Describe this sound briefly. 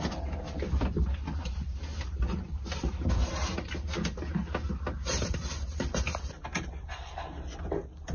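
Young Jindo puppies squirming and clambering over each other on the floor of a wooden box: scrabbling paws, light clicks and knocks, and small puppy noises.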